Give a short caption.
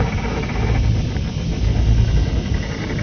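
Small electric RC rock crawler running over rocks and tree roots: motor and drivetrain running steadily, tires grinding and scrabbling on stone and bark, over a steady hiss.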